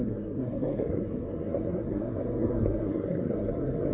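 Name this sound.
wind noise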